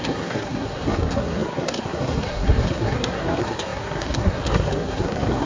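Wind buffeting the microphone in a low, uneven rumble, with a faint steady hum behind it and scattered small clicks.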